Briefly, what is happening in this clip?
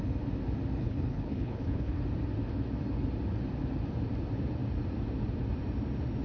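Steady airliner cabin noise aboard an Airbus A321 on its approach: an even, deep rumble of the engines and the air rushing past the fuselage.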